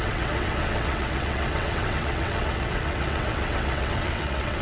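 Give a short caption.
A 2003 Ford Thunderbird's 3.9-litre V8 idling steadily.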